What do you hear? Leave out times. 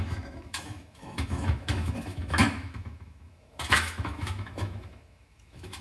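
Metal tongs handling a steel ingot mould and freshly cast brass ingots on a metal pan and firebrick: irregular clinks, knocks and scrapes come in several bunches as the mould is tipped over and an ingot is lifted out.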